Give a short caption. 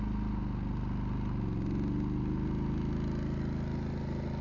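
Portable generator engine running steadily, powering an electric canner.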